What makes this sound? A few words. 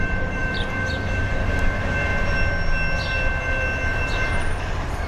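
train horn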